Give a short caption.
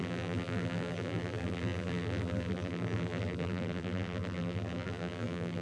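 Steady outdoor ambient noise: a continuous hiss with a low hum underneath, the background of a street-side patio with traffic nearby.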